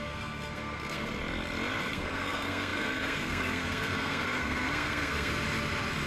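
Yamaha dirt bike's four-stroke single-cylinder engine running while riding, its pitch rising and falling twice as the throttle is worked, with wind rush on the helmet camera.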